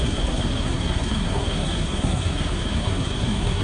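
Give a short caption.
Aircraft engine and airflow noise heard inside the cabin in flight: a loud, steady low drone with a constant high whine.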